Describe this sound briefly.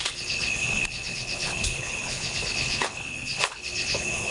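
Night chorus of crickets and other insects.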